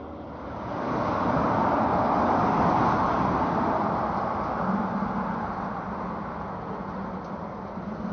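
A vehicle passing by: a rushing noise that swells about half a second in and fades away over the next few seconds.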